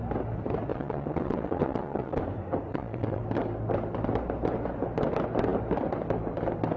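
Fireworks going off in quick succession: many sharp pops and crackles overlapping one another, heard faintly.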